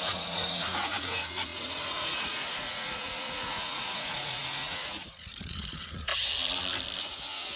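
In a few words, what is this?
angle grinder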